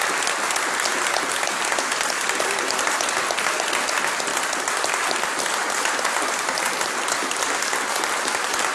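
Audience applauding steadily: a dense, continuous patter of many people's hand claps.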